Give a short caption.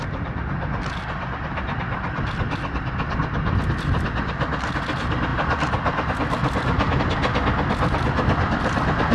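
Narrow-gauge steam train running.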